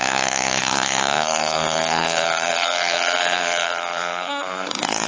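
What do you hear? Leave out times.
Radio-controlled model airplane's engine running at high revs, its pitch shifting as the plane passes.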